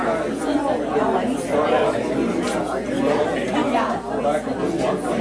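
Several people talking at once in a large room: overlapping, indistinct conversation with no single voice standing out.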